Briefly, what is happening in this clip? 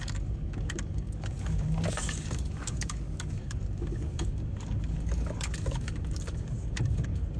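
Car driving slowly over a rocky dirt track, heard from inside the cabin: a steady low rumble of engine and tyres with frequent knocks and rattles as the wheels roll over loose stones.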